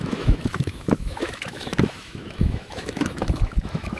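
Kayak turning in shallow water: irregular knocks and thumps on the hull and gear, over water sloshing.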